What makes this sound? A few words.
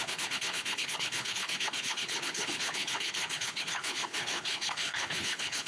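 marker on paper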